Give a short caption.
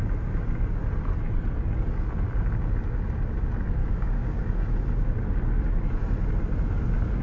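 Car driving along a tarred road, heard from inside the cabin: a steady low rumble of engine and tyres.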